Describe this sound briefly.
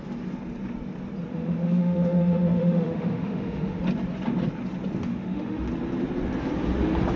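Suzuki Jimny's 1.5-litre four-cylinder petrol engine pulling along a rough dirt track, heard inside the cabin, its revs rising and falling with the terrain.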